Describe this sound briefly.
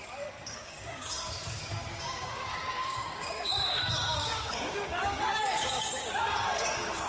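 A basketball game in a school gymnasium: the ball bouncing on the hardwood court as players dribble, with spectators' voices and shouts echoing through the hall.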